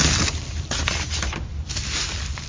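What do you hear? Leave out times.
Close rustling and crinkling with scattered crackles, coming and going in stretches, as some material is handled near the microphone.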